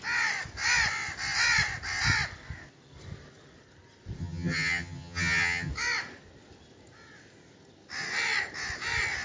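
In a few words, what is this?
crow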